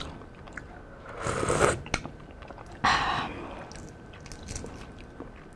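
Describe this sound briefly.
Balut eggshell being cracked and picked away with the fingers: many small sharp clicks and crackles of breaking shell.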